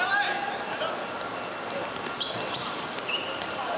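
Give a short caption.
Players calling out to each other during a five-a-side football game, with the thud of the ball being kicked and bouncing on the hard court every so often.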